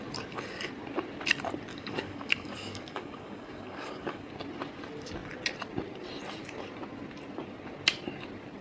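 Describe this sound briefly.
A person chewing and biting pork intestine and rice, with many short wet mouth clicks and smacks scattered throughout.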